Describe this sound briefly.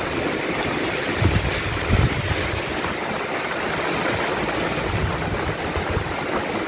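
Heavy rain pouring steadily onto a street, pavement and parked cars: a dense, even hiss.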